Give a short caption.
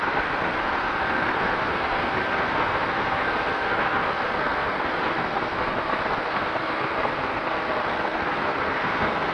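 Onboard camera sound of an FPV aircraft in flight: a steady rush of wind over the microphone mixed with the steady whine of its motor and propeller.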